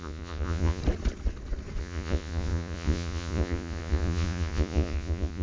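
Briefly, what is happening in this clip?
Mountain bike riding fast down a rough forest trail: wind buffeting the microphone, with tyres on dirt and stones and the bike rattling over a constant run of small jolts.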